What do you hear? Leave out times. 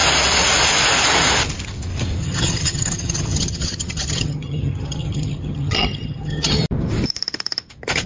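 Loose sand poured over a freshly cast metal piece in a sand mold.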